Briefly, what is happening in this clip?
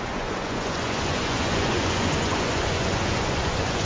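Steady surf.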